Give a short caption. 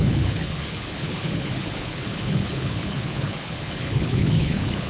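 Heavy rain falling on paving, with thunder rumbling in several slow swells.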